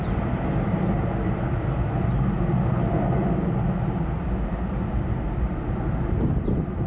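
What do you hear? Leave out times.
Twin jet engines of a SATA Airbus A310 at takeoff power.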